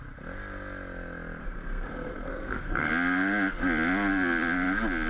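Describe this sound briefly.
Honda CRF250R dirt bike's single-cylinder four-stroke engine, heard from the bike itself: running gently as it pulls away.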